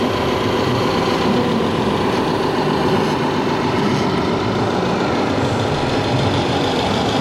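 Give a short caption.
Simulated diesel truck engine sound played by the sound modules of radio-controlled scale model trucks, idling and running steadily as the trucks creep along.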